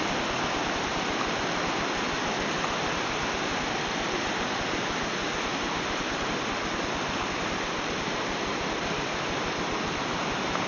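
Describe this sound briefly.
Steady rushing of a mountain stream tumbling over rocks: a continuous, even wash of water noise.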